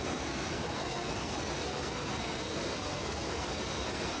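Steady rush of water flowing and cascading over rocks at a waterfall, an even hiss with no change.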